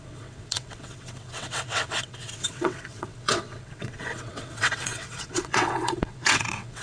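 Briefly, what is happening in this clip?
Small metal coil-building tools being pulled from a fabric tool pouch and set down on a wooden desk: scattered light clicks and taps with some rustling of the pouch.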